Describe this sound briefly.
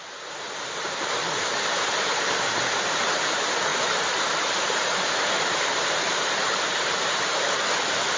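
Steady rush of running water.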